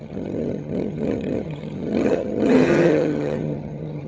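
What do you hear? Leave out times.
Dirt bike engine heard close up from on the bike, revving up and dropping back again and again as it is ridden through corners and straights.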